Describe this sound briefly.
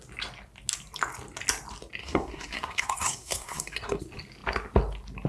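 Crisp fried chicken being bitten and chewed: repeated sharp crunches of the fried coating mixed with wet chewing, in an irregular rhythm.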